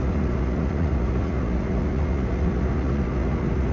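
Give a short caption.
Can-Am Maverick X3 side-by-side running steadily at an even speed along a dirt trail, its turbocharged three-cylinder engine holding one pitch over a constant rumble of tyres and chassis.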